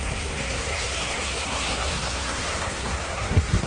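Wind rumbling on the microphone over a steady rushing hiss, with two soft thumps near the end.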